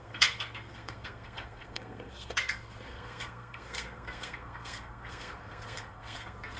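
Metal-on-metal clinks and taps of tools and parts as a motorcycle swing arm's pivot bolt is fitted into the frame: two sharp clinks a couple of seconds apart, then a run of lighter clicks about three a second.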